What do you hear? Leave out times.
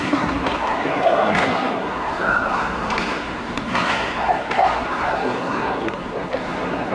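Ice rink game sound: spectators and players talking and calling out, with sharp knocks of hockey sticks, puck and boards scattered through it.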